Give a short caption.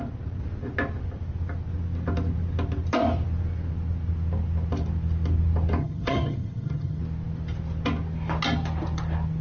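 Hands handling cables, plugs and a screwdriver inside a resin 3D printer's metal housing: rustling and scattered light clicks and knocks.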